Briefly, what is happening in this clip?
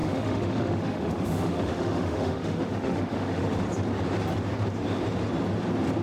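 Railway noise heard in the cab of a stopped electric train: a steady low hum with train clatter.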